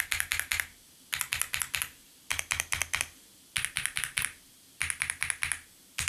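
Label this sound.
mechanical keyboard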